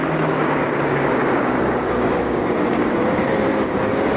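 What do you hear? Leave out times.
Snowmobile engine running at cruising speed, its pitch drifting up and down a little with the throttle, over a steady rush of track and wind noise.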